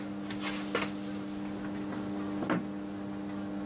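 Steady low electrical mains hum, two low tones, from the meter test rig carrying heavy current through a three-phase watthour meter under load. A few faint clicks sound over it.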